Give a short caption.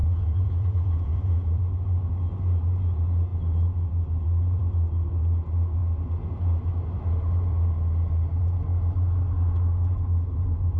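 A car driving along a street, heard from the moving vehicle: a steady low rumble of engine and road noise.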